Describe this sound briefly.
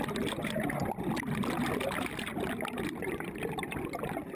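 Underwater breathing through a scuba regulator.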